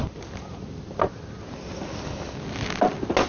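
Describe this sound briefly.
Wood fire burning in a fire pit, with a low rumble and a few crackles, the last one sharp.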